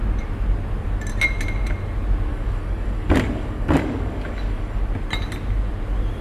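Steel tool-holder parts clinking and knocking as an end mill is fitted into a collet tool holder and its clamping nut is put on by hand. There is a cluster of light ringing clinks about a second in, two louder knocks around three and four seconds, and a few more clinks near the end.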